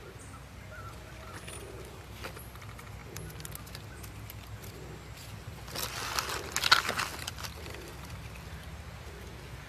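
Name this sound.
dry leaves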